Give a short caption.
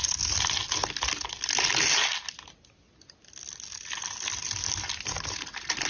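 A craft-knife blade cutting through a bar of dry soap scored into small cubes, the cubes crunching and crumbling off as it goes.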